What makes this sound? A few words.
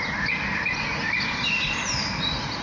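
bird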